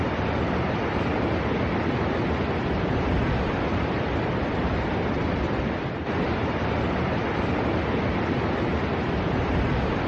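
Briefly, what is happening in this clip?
Large waterfall: heavy water pouring and crashing steadily, a loud, dense, unbroken rush.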